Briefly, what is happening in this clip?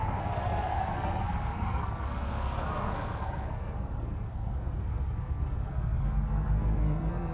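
Steady low road and engine rumble heard inside a car's cabin while it creeps along in slow highway traffic, swelling a few times as traffic moves around it.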